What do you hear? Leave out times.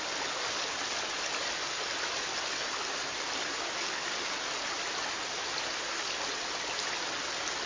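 River Nile water flowing and rushing, a steady, unbroken rush of water that does not change.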